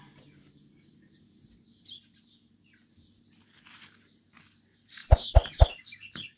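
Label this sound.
birds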